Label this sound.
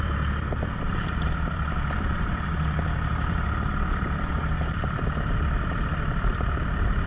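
boat engine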